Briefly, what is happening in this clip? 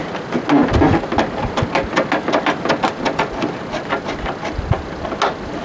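Tin snips cutting out a downspout hole in a rain gutter.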